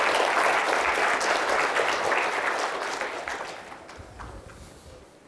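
Audience applauding, the clapping thinning out and dying away over the last two seconds.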